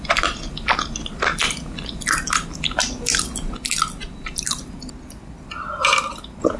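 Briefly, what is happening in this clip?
Close-miked biting and chewing of a mint chocolate donut: a steady run of soft, wet mouth sounds and many sharp clicks.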